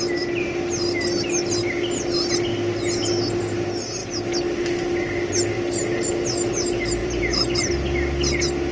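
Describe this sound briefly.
Northern cardinal nestlings begging for food.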